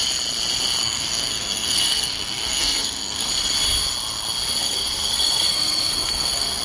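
Heavy conventional fishing reel's clicker buzzing steadily as a bull shark pulls line off the free-spooled reel while it takes the bait. Wind and a low rumble lie underneath.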